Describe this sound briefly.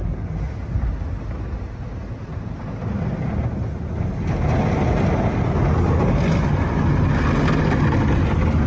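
Automatic car wash heard from inside the car: foam and water spraying onto the glass and body over a steady low rumble of the wash machinery.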